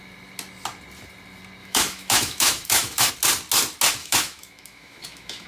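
Hammer striking the plastic housing of a Bissell stick vacuum: a fast run of about nine sharp blows, roughly three a second, with a few lighter knocks before and one after.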